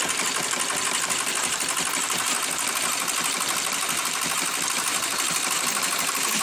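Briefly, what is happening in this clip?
Several small model stationary steam engines running together on a display table: a fast, even mechanical clatter of rapid exhaust beats and moving parts.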